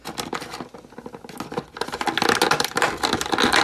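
Thin clear plastic blister tray crackling and clicking as a small plastic toy figure is pried out of it by hand: a rapid run of small clicks that gets busier and louder in the second half.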